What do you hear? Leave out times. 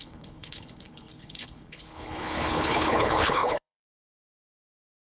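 Sink drain water pouring from a hose out of a van's rear wheel well and splashing onto concrete, with a faint steady hum beneath.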